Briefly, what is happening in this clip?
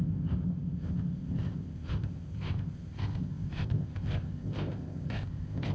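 A car engine running steadily at low revs.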